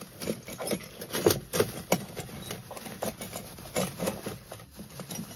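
A hand rummaging in a plastic bag of small metal gate fittings: irregular crinkling of plastic with light clinks of metal.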